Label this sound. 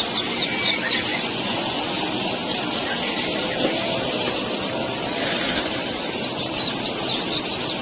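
weaver bird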